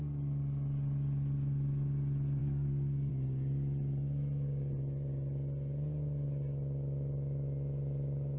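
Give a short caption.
Single-turbo Nissan VQ35DE V6 of an Infiniti G35 running on a chassis dyno, held at a steady speed with a steady drone that swells briefly a few times.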